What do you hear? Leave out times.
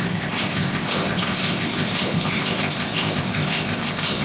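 A small motor starts up and runs steadily, with a quick regular clicking over its hum.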